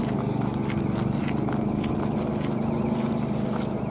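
A steady low mechanical hum made of several held low tones with a fine even pulse, like an engine running at idle; one of the explorers wonders whether it could be a truck.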